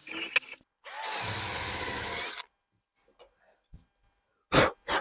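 Electric drill with an abrasive sanding attachment running for about a second and a half as it sands rust off a truck's mirror pole. It then goes quiet, and two sharp knocks near the end are the loudest sounds.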